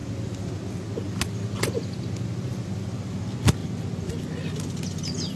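Steady low motor hum, with three sharp clicks, the loudest about three and a half seconds in. Brief, faint high chirps falling in pitch come near the start and near the end.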